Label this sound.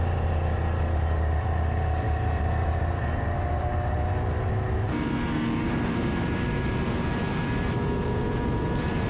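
snowmobile engine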